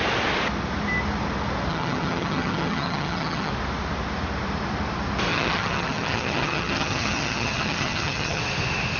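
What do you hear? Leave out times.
Steady outdoor rushing noise that changes in tone abruptly at several cuts.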